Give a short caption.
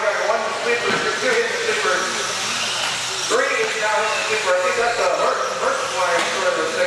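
Electric 2WD RC buggies with 17.5-turn brushless motors racing on an indoor dirt track: a steady hissing whine of motors and tyres under a voice talking almost without pause.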